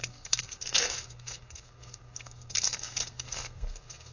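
Hockey trading cards rustling and sliding against each other as they are flipped through by hand, in short crisp bursts about a second in and again near the end, with a light tap just before the end. A faint steady low hum runs underneath.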